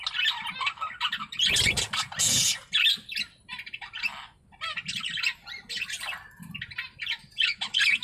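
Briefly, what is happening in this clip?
Male budgerigar warbling in breeding condition: a fast, rambling chatter of squawks, clicks and chirps.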